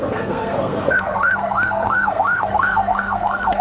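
Ambulance siren sounding a fast wail that sweeps up and down about three times a second, starting about a second in, over background voices.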